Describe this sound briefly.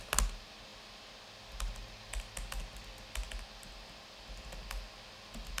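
Computer keyboard typing in short bursts with pauses between them, the keys clicking.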